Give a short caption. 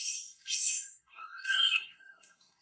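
Baby macaque crying.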